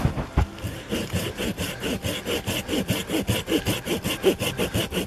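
Folding pruning saw cutting through a green sapling, the toothed blade rasping back and forth through the wood. A few spaced strokes at first, then a quick, steady sawing rhythm from about half a second in.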